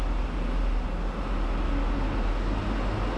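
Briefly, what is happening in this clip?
Light truck's engine running as the truck drives slowly, heard from inside the cab as a steady low rumble.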